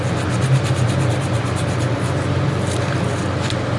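Gloved hands handling and wiping a dirt bike exhaust's metal spark arrestor: faint scrapes and light clicks, with one sharper click near the end, over a steady low hum.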